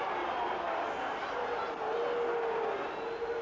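Football crowd in a stadium: a steady hubbub of many voices, with one held, chant-like note standing out from about halfway through.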